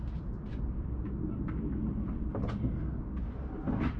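A few short knocks and clicks of plastic and metal Sinclair C5 parts being handled during a strip-down, over a steady low rumble.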